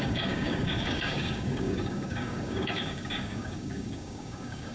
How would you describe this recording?
a fence in the wind as heard through contact microphone